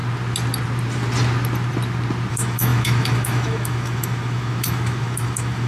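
Small paint roller rolling over roofing tar paper, making faint, irregular ticks and clicks over a steady low room hum.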